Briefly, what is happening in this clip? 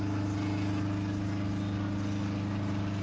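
An engine running steadily at one unchanging pitch, a loud low drone, from the machinery of a passing illuminated carnival float.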